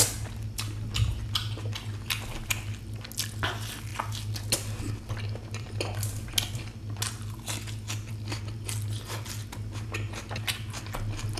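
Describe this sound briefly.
Close-miked eating sounds: a person chewing egg omelette with many short wet mouth clicks and lip smacks, along with the omelette being torn by hand and light clinks on a steel plate. A steady low hum runs underneath.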